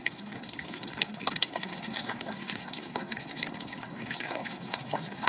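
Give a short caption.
Water dripping and splashing as a stream of drops falls into an aquaponics tub, with many small plinks over a steady trickle.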